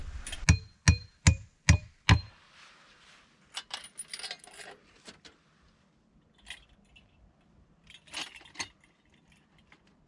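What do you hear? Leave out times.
Small metal objects clinking and being handled, with a low rumble under them.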